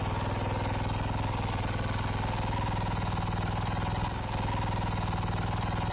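Kubota KG55 5.5 hp four-stroke, single-cylinder 171 cc gasoline engine running steadily, with an even, rapid beat of firing pulses.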